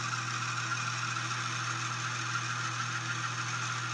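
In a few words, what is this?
lathe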